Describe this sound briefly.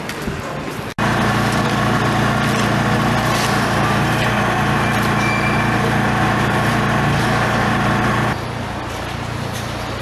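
Engine-driven site machinery running steadily with a low, even hum.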